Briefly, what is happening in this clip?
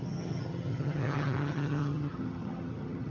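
Race cars on a formation lap driving past one after another at modest speed, their engines running at steady revs.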